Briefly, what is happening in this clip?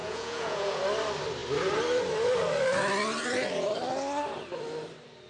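Ferrari Formula 1 car's turbo V6 engine revving up and down in quick swings as the car spins its rear wheels, with tyre squeal.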